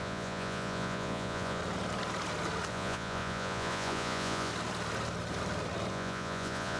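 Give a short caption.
Yamaha outboard motor running steadily, with wind and choppy water sloshing around the boat.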